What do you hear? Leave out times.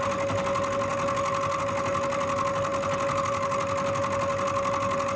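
Bridgeport vertical milling machine cutting cast iron with an end mill: a steady machine whine with the hiss of the cut.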